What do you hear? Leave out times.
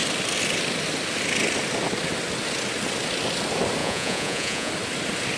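Heavy surf breaking and washing up the beach in a strong wind: a loud, steady rushing noise with no letup.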